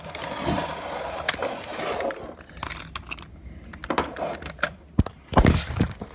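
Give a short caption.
Handling noise: irregular clicks, light knocks and rustling as plastic action figures and the recording phone are moved about on a wooden table.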